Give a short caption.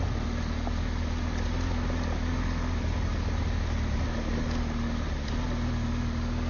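BMW R1200GS Adventure's boxer-twin engine running steadily at low, nearly even revs while the motorcycle is ridden along a gravel track.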